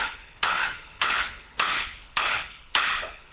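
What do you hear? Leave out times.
Steel pry bar being driven under a rotted plywood subfloor on a bus's metal floor.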